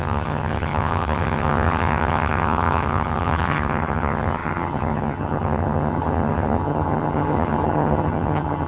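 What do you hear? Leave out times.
Robinson R22 Beta II helicopter hovering and moving low: its two-bladed main rotor and four-cylinder Lycoming piston engine give a steady drone with a low hum.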